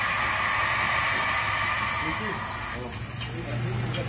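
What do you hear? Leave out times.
Pneumatic tire-changing machine mounting a large low-profile tire onto a wheel: loud bursts of compressed-air hiss from its air valves.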